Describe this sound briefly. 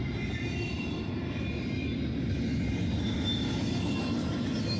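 Loaded double-stack intermodal well cars of a freight train rolling past close by: a steady, loud rumble of steel wheels on rail, with high, wavering wheel squeal coming and going over it.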